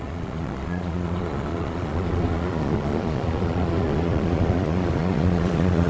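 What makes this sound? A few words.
truck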